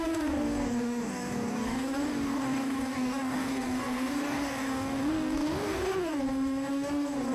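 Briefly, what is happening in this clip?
Walkera Runner 250 quadcopter's brushless motors and propellers whining over a steady rush of air, recorded on board.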